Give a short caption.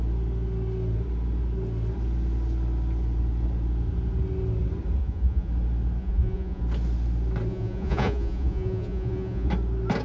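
Small excavator's engine running steadily under load, with a whine that comes and goes as the hydraulics work, while its bucket rips out a shrub.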